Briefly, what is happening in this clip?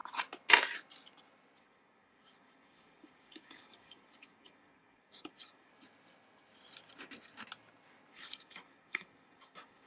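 Plastic measuring cup knocking and scraping against a flour jar as wheat flour is scooped out.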